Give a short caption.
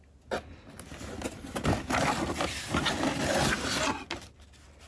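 Cardboard shoe box being opened by hand.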